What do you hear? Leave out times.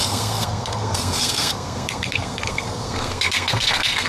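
Aerosol spray-paint can hissing in many short bursts, with a few longer passes, as brown paint goes onto the rifle.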